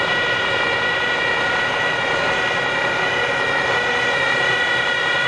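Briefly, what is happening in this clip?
Steady high-pitched whine with several even tones, typical of a dump truck's PTO-driven hydraulic hoist pump running with the bed up, over the running truck.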